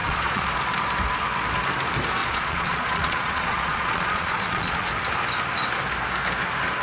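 HO scale model freight train rolling along the track: a steady running hiss with faint, scattered light clicks of the cars' wheels.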